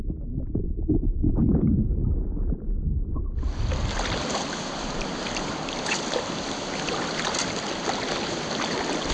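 A low, muffled rumble with irregular knocks, like wind or handling on the microphone. About three seconds in it switches abruptly to the steady rush of river water flowing.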